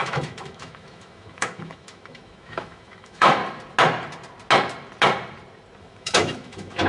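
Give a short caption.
Sharp metallic clanks and knocks from crew working in the cab of a steam tank locomotive (FS Gruppo 880) being fired up, in irregular runs of several strikes.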